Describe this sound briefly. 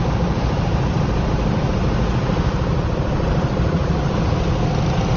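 Go-kart running steadily around a track, heard from the driver's seat: a continuous motor drone over a heavy low rumble, with no marked revving or stops.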